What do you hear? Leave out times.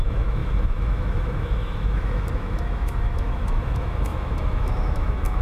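Riding a Honda Activa scooter in traffic: a loud, steady rumble of wind buffeting the microphone mixed with the scooter's running and road noise.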